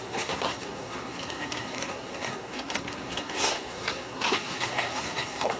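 Scissors cutting paper in a few separate, short snips, with the paper rustling as it is handled.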